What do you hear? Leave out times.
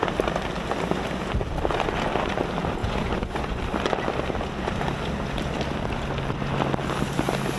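Blizzard wind driving snow.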